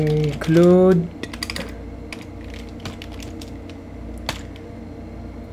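Computer keyboard keys clicking as a short line of code is typed: a quick run of keystrokes, then a few spaced clicks with one louder keystroke about four seconds in.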